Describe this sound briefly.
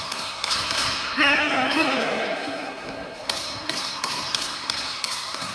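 Jump rope slapping a hardwood floor and shoes landing, a steady run of light taps, jump after jump.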